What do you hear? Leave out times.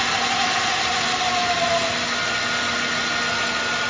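VCR reel drive of an LG V194H DVD/VCR combo fast-winding a T-120 VHS cassette, a steady mechanical whir.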